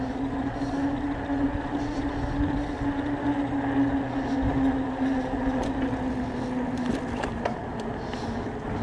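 Electric bike on the move: a steady hum that drifts slightly in pitch, over wind and rolling noise, with a few sharp clicks in the second half.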